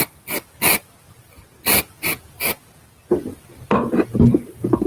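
Aerosol can of dry shampoo sprayed onto the ends of a braid in seven short hisses, four and then three after a brief pause. A few knocks and bumps follow near the end.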